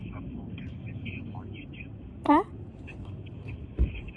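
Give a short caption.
Indistinct voices over a phone call, too unclear for words to be made out.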